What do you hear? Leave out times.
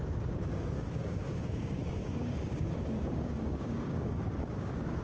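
Road and engine noise of a moving vehicle, a steady low rumble with wind buffeting the microphone.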